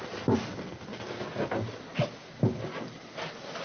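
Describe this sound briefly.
Irregular knocks, clicks and light thumps of someone walking through a yacht's wooden cabin interior and past its doors, with some handling noise.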